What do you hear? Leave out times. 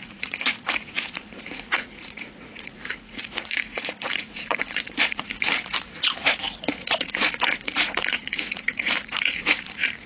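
Close-miked chewing: a dense, irregular stream of crunchy, wet mouth clicks.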